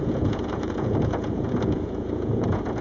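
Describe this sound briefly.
Storm noise from a 55 mph gale: wind buffeting the microphone in gusts, with a constant patter of driving drops.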